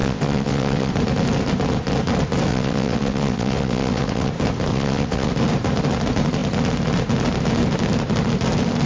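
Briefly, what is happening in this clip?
Unbroken barrage of festival fireworks rockets bursting, the bangs so rapid and overlapping that they run together into a steady, dense rattle with no pause.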